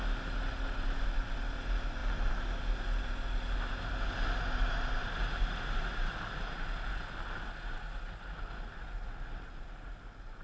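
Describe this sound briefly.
A vehicle running along the road with heavy wind rumble on the microphone.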